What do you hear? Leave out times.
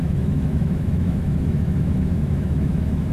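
Steady low rumble of an air conditioning unit running, unchanging throughout.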